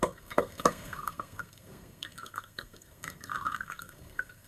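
Water trickling and dripping from a bottle of gel beads into a glass of water, an irregular run of small drips and splashes, as the water is drained off the beads.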